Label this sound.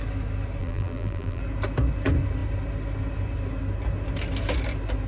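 kitchenware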